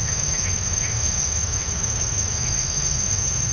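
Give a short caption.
Steady, high-pitched chorus of insects, an even unbroken drone.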